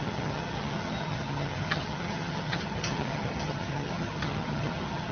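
Coloured pencil strokes on paper with a few faint ticks, over a steady background hum and hiss.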